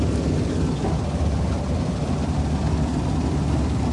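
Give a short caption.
Diesel combine harvester running while cutting wheat, heard from on board: a loud, steady engine and machinery drone.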